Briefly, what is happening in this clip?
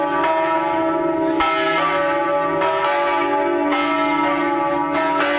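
Large bronze church bells of St Mark's Campanile ringing, heard up close in the belfry.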